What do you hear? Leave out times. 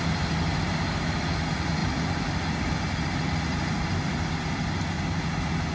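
Claas Lexion 8900 combine harvester working in barley.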